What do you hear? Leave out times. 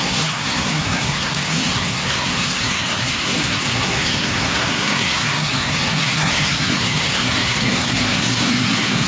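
Model trains rolling along the layout's tracks.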